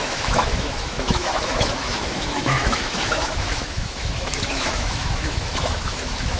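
Water trickling and dripping inside a sea cave, with scattered small drips and splashes over a low rumble.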